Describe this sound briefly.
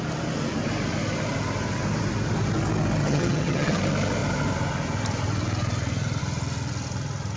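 Steady motor-engine noise, like nearby road traffic, swelling and fading several times.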